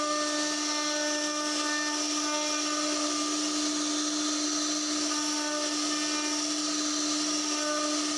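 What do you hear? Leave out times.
CNC router spindle carving a relief pattern into a wooden door panel. It gives a steady high whine over a cutting hiss, and the higher tones come and go as the bit moves through the wood.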